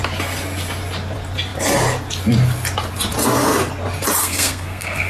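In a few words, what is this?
slurping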